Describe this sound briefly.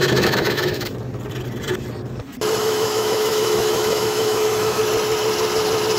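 A drill press boring a small hole in a wooden board, in short stretches with brief drops between them.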